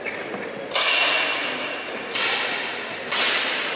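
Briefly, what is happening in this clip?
10 m air pistols firing sighting shots.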